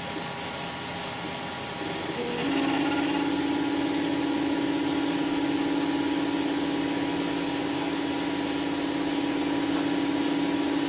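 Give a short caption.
Wanhao Duplicator 4 3D printer running a print: its stepper motors whine in tones that jump from pitch to pitch as the print head moves, over a steady fan hum.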